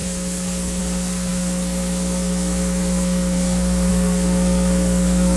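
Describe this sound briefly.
Steady electrical mains hum: a low buzz with several evenly spaced overtones, growing slowly louder.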